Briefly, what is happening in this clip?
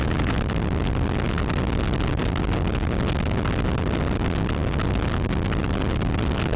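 Sikorsky CH-53E Super Stallion helicopter carrying an external sling load, heard from just beneath the fuselage: a steady, loud rush of rotor wash and engine noise with wind buffeting the microphone.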